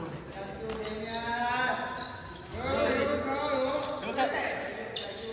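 Indistinct voices of players talking and calling out in a reverberant sports hall, with a few sharp smacks of badminton rackets hitting the shuttlecock, one about one and a half seconds in and two near the end.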